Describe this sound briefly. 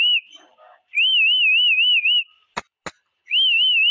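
A whistle blown in five warbling blasts.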